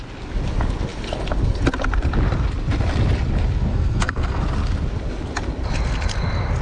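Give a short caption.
Wind buffeting the microphone on an open rocky shoreline, a steady low rumble, with a few sharp clicks of stones being shifted by hand.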